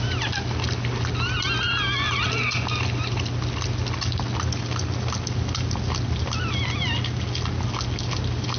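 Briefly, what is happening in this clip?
Chihuahua mother licking and chewing at a newborn puppy's birth membranes and placenta: faint, wet clicking mouth sounds.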